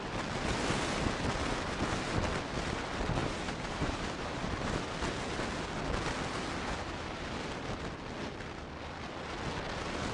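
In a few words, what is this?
wind noise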